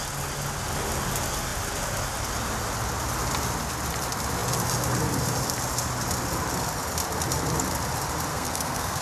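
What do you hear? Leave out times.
A thick bone-in ribeye steak sizzling on a hot grill grate over a charcoal fire, a steady hiss with scattered crackles and pops from the burning coals.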